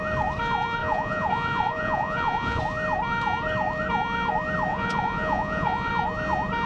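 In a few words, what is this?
ambulance siren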